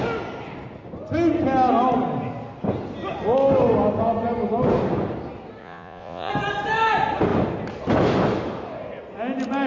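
Wrestlers' bodies slamming onto a ring mat: a sharp thud right at the start and a few more impacts later, among people's shouting voices.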